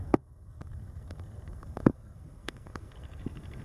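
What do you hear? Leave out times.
Low, steady rumble of a Boeing 737 airliner's jet engines moving along the runway, heard with a constant low roar.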